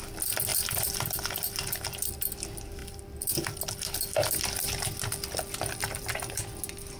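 Silicone spatula stirring and folding a thick yogurt-and-spice marinade in a glass bowl: irregular soft scrapes and clicks against the glass, with one sharper knock about four and a half seconds in.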